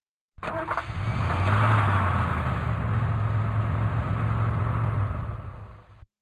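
A truck engine running, a steady low hum under road hiss. It starts suddenly under half a second in, swells, then fades and cuts off shortly before the end.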